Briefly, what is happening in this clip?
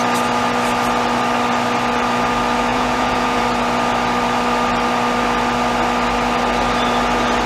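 Steady hiss with a constant electrical hum made of several fixed tones, unchanging throughout: background noise of the recording setup.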